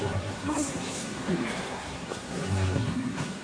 Orthodox Assumption Monastery of the Caves, Bakhchsysaray, Crimea, Ukraine - Into the valley, into the chapel
The Assumption Monastery of the Caves is carved into a cliff. The date of it's foundation is disputed, although local monks assert that it originated as early as the 8th century but was abandoned when Byzantium lost its hold on the region. The current monastic establishment dates back to the 15th century.
In 1921 the monastery was closed by the Soviet government. After the dissolution of the Soviet Union and Ukrainian independence the monastery was reopened to the public in 1993. The self-empowered garde of Kosaks protects the site with whips and sabre against wrong behaving people and the local Tatars, whom they consider as a threat.
From the steps up into the entrance-hall-chapel, with a zoom recorder I catch the clouds of shouting swallows, monks and their herds of goats, sheep and cows in the valley, a huge modern drill carving deeper into the mountains on the other side and behind me tourists and helpers of the monastry pass.
16 July 2015